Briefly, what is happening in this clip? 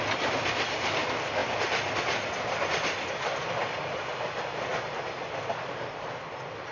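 Freight train of Type "O" covered wagons rolling past, the wheels clattering over the rail joints in a steady clickety-clack.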